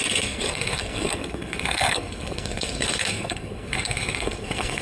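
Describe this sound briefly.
Footsteps crunching irregularly through dry leaf litter and twigs while moving quickly, with sharp uneven crunches and clicks.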